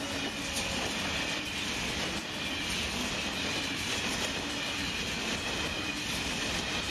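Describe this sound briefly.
Freight train of covered hopper wagons rolling past close by: a steady, loud rumble and clatter of steel wheels on the rails.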